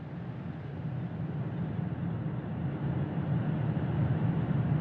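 Falcon 9 first stage's nine Merlin 1D engines at liftoff: a dense, noisy rumble, strongest in the low range, growing steadily louder as the rocket climbs off the pad.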